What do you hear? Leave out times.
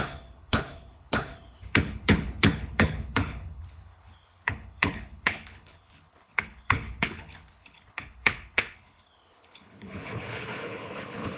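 Hammer striking a steel punch set on a rusted axe head clamped in a bench vise.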